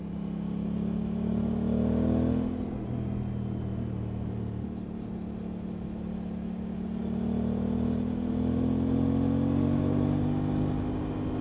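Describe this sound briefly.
Aprilia Tuono 660 parallel-twin engine running under way.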